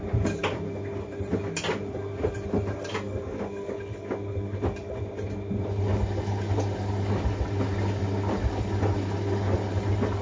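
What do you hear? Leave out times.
Siemens front-loading washing machine running mid-wash: a steady motor hum with water sloshing and laundry tumbling in the drum, and scattered sharp clicks and knocks.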